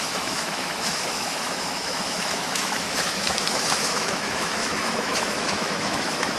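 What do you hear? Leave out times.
Shallow stream water running steadily, with a few light clicks and a steady high-pitched whine over it.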